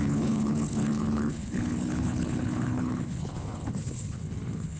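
A vehicle engine running at a steady speed with an even hum. It breaks off briefly about one and a half seconds in, fades halfway through and returns fainter near the end, over rough low rumble.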